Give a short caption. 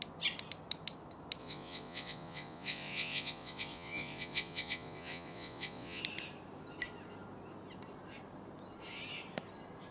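Light tapping and clicking in irregular quick runs, with a few bird chirps now and then.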